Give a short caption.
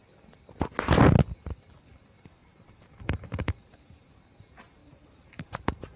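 Steady high-pitched insect trill, like crickets.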